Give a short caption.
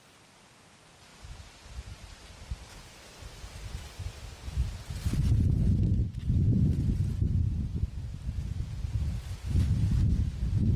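Wind buffeting the microphone outdoors in irregular gusts.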